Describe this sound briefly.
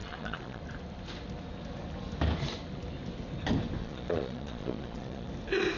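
Iced tea sipped through a straw and a glass knocked down onto the table, with liquid and dish sounds over a steady low hum.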